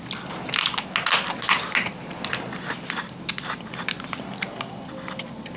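Thin clear plastic dessert cup crackling as its lid is pried open, a cluster of sharp crackles about half a second in, then faint scattered clicks and scrapes as a small spoon scoops chocolate cake out of the cup.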